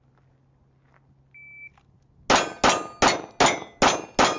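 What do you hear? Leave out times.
A pistol fires a rapid string of about seven shots at steel targets, each hit ringing out as a metallic clang.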